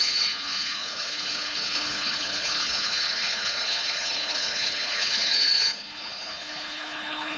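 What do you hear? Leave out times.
A CNC-converted Proxxon MF70 mini mill cutting 4 mm plywood.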